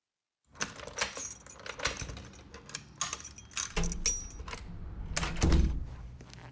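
A run of sharp metallic rattles, clicks and knocks starting about a second in, with a heavy thump about five and a half seconds in.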